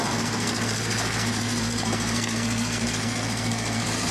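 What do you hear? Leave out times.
Hanix H45A mini excavator's diesel engine running steadily as the machine digs and moves wet soil with its bucket, a constant low hum.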